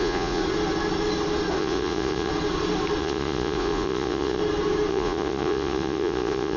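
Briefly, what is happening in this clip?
EN75 electric multiple unit, a Stadler FLIRT, standing at the platform with its onboard electrical equipment giving a steady hum in two close tones.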